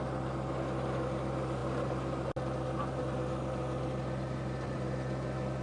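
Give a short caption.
John Deere 1025R compact tractor's three-cylinder diesel engine running steadily under load as it pushes a front-mounted land leveler across gravel, with a few brief dropouts.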